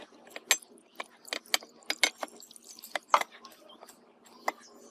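Rusty meat cleaver being rinsed by gloved hands in a clay bowl of water, with water poured over the blade from a metal cup: irregular splashes and sharp clicks and clinks, several a second.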